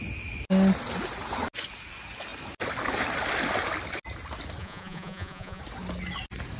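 Flowing stream water and splashing as feet wade through shallow muddy floodwater, cut into several short clips with abrupt breaks. A steady high tone opens the sequence, and a brief, loud low tone sounds about half a second in.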